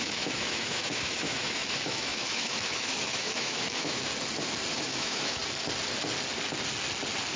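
Ground fireworks going off continuously: a steady hissing crackle made of many small rapid pops.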